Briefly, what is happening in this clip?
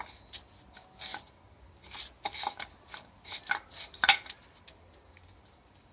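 English Setter biting and worrying a wooden-handled dustpan brush on stone paving.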